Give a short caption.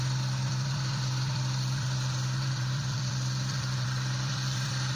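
Sperry New Holland rice combine harvester's engine running at a steady drone while it harvests, unchanging in pitch and level.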